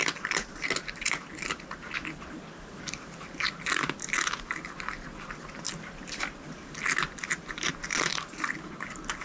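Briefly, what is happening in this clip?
A calico cat crunching hard food from a plastic bowl: a crisp, irregular crackle of bites in quick clusters, with short pauses between mouthfuls.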